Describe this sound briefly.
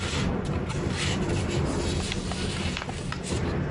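Origami paper being folded and creased by hand: faint, irregular rustling and scraping of paper, with a few louder swipes of a crease being pressed flat.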